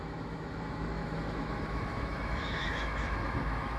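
Volvo F10 truck's diesel engine running steadily at low revs as the tractor unit pulls slowly away.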